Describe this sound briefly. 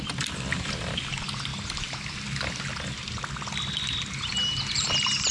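Birds chirping and singing along a wooded creek, over a steady low hum, with scattered small clicks and light water sounds.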